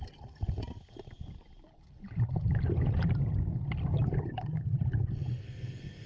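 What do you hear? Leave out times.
Scuba diver breathing through a regulator underwater: short hissing inhalations alternate with longer spells of low, rumbling exhaled bubbles, several breaths in a row.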